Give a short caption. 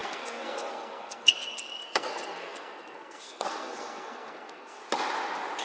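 Tennis rally: rackets striking the ball and the ball bouncing on the court.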